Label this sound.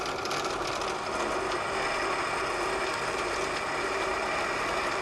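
drill press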